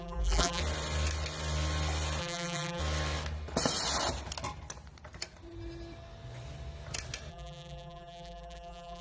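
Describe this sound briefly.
Automatic glove overlock sewing machine running with a steady hum.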